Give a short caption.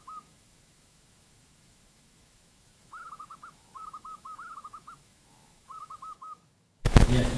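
Zebra dove (perkutut) cooing.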